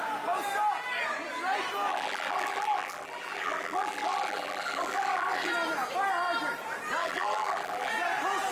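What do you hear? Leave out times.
Many voices shouting over one another without a break: fight crowd and corner men yelling at the grappling fighters.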